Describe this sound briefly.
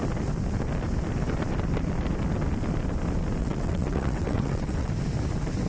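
Motorboat running at speed with a steady low engine hum, heavy wind buffeting on the microphone and water rushing past the hull.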